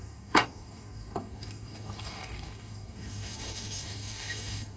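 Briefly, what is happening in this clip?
Hand and wet sponge rubbing and scraping clay slurry off a pottery wheel head, with scattered clicks and knocks, over a low steady hum.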